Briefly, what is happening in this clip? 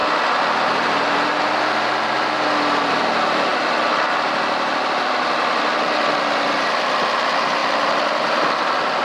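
1954 AEC Militant tanker's six-cylinder diesel engine running steadily on a test run during its restoration, heard close up over the open engine.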